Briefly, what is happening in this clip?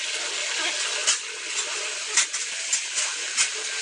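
Nendran banana slices deep-frying in hot oil in a metal kadai: a steady sizzle.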